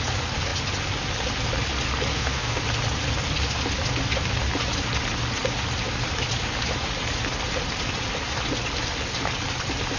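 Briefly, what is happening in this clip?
Steady, unbroken water sound with a fine patter of drops over a low rumble.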